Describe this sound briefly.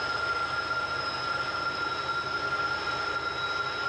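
Wheel flanges of a loaded coal train squealing on a sharp curve: one steady high-pitched squeal, over the low running of the diesel locomotives.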